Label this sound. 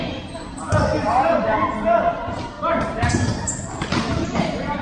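ball kicks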